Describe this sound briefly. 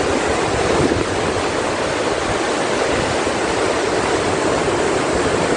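Stream water rushing steadily down a rocky cascade.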